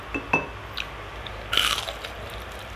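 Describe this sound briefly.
Close-up eating sounds: chewing and crunching of crispy okoy, with small clicks of a spoon against a glass bowl, over a steady low hum.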